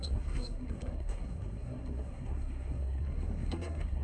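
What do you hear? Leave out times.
Doosan DX55 mini excavator's diesel engine running steadily under hydraulic load as the boom and bucket work, heard from inside the cab, with scattered sharp ticks.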